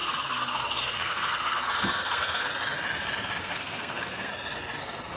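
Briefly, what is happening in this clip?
Model train running past on its track.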